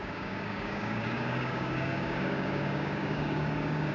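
7.3 L Powerstroke turbo-diesel V8 in a 1972 Ford F100 pulling the truck along, heard from inside the cab. The engine note climbs and grows louder from about a second in, then eases off just before the end.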